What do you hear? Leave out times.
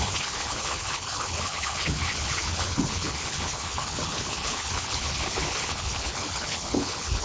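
Mountain stream water running and splashing, a steady rushing sound.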